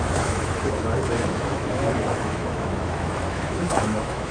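Boat motor running steadily with a low hum, under a constant rush of water and wind noise on the microphone.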